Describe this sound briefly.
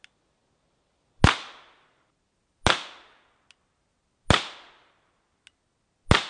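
CIP22 long-barrel .22 LR pistol (Calibre Innovations, on a Glock Gen 3 frame with a 12-inch barrel) firing CCI Mini-Mag rounds.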